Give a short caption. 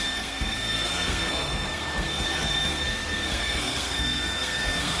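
Xiaomi Dreame V11 cordless stick vacuum running with its bedding-cleaning attachment, a steady high motor whine over a scrubbing rub as the head works over the bedding.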